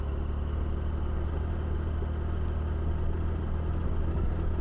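Triumph Tiger 1050 motorcycle's three-cylinder engine running with a steady low note.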